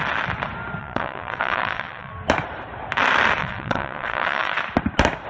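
Aerial firework shells bursting in gold crackle: sharp bangs about every second, the last two close together, each burst followed by about half a second of dense crackling as the crackling stars pop.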